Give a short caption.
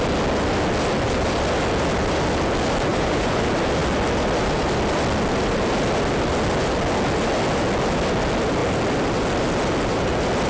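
Steady noise of a maxi-scooter riding at road speed: engine and rushing wind blend into one even roar with no changes in pace.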